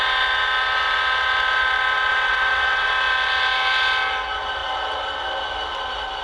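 Diesel locomotive air horn sounding one long chord of several steady notes. It drops in level somewhat a little past halfway and keeps sounding.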